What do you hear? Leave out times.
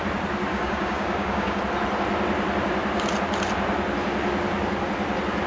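Two trains passing, a rail grinder train and a double-stack freight.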